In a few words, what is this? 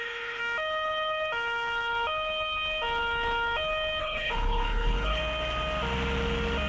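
siren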